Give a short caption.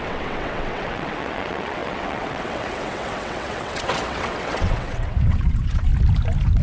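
Waterfall rushing, a steady hiss of falling water.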